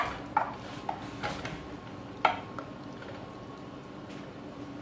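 Metal serving spoon clinking and scraping against a ceramic baking dish while scooping out baked pasta: a handful of sharp clinks in the first two and a half seconds, the last one about two and a half seconds in, then only faint soft sounds.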